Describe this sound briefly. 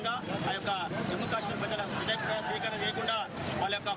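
A man speaking, likely in Telugu, with street traffic noise behind.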